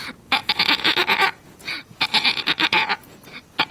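A person imitating a dolphin with the mouth: three bursts of rapid clicking chatter, each up to about a second long, with short pauses between.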